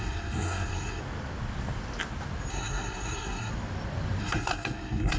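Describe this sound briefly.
Bentley Continental GT Speed's twin-turbo W12 engine running steadily with a low rumble.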